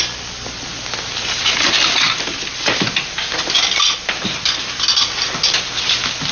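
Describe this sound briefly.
Small handling sounds: an irregular run of light clicks, taps and rustles.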